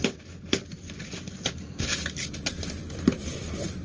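Cardboard shipping box being opened by hand and its packaging pulled out, a string of irregular paper and cardboard rustles and crinkles.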